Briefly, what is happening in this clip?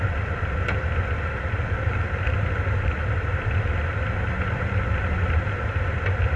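Jeep engine running steadily as the vehicle drives along a snow-covered trail, heard from a hood-mounted camera, with a few sharp ticks from the vehicle at intervals.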